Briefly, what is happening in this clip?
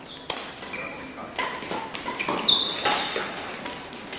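Badminton rackets striking the shuttlecock in a rally.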